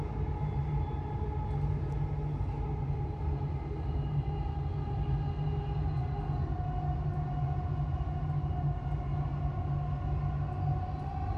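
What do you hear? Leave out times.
Dubai Metro train running along its elevated track, heard from inside the carriage.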